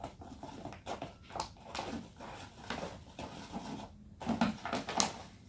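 Flour being poured from a plastic packet into a measuring cup: soft irregular rustling and crinkling of the packet with the hiss of pouring flour, in a string of brief strokes.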